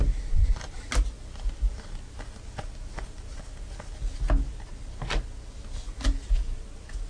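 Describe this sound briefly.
Football trading cards handled and sorted by hand: irregular soft clicks and taps of cards against each other and the tabletop.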